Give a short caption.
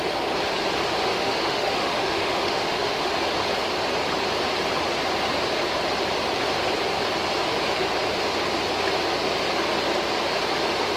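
A forest river running fast over shallow rapids and rocks: a steady, even rush of water.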